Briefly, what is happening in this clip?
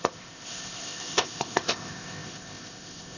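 Bean sprouts and greens sizzling as they are stir-fried in a large, flat, wide wok, with a metal spatula scraping and clicking against the pan.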